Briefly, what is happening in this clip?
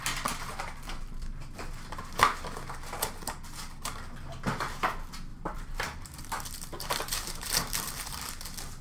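Cardboard hockey-card boxes and foil packs being handled and opened.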